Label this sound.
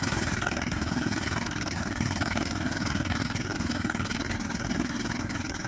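drilling rig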